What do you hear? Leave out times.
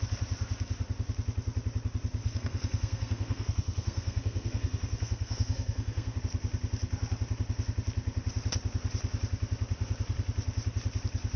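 Polaris Sportsman 570 ATV's single-cylinder four-stroke engine idling steadily with a fast, even pulse.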